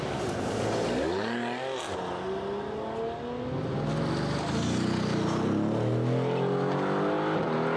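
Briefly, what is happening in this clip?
Several Mercedes-AMG cars accelerating away one after another, including the AMG GT R's twin-turbo V8, their engine notes climbing under acceleration and dropping back at gear changes, with a few sharp cracks.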